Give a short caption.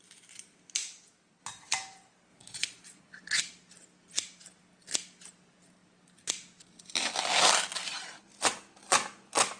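Chef's knife slicing a green onion on a cutting board: a few scattered knocks.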